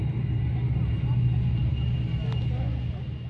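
Loud, low rumbling drone from a nighttime castle projection show's soundtrack over outdoor loudspeakers, easing off near the end.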